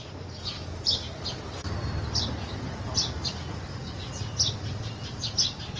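Small birds chirping: short, high chirps repeated irregularly, several a second at times, over a steady low rumble.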